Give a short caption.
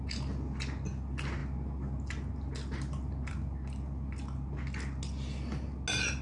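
Metal fork and spoon clinking and scraping on a ceramic plate while a person chews a mouthful of instant noodles.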